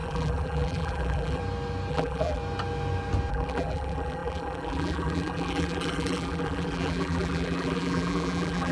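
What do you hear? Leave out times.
M109A6 Paladin self-propelled howitzer's diesel engine running steadily, a constant engine drone with a fixed hum.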